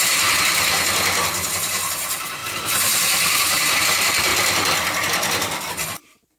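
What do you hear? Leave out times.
Hollowing tool cutting inside a spinning monkey puzzle wood vase on a lathe.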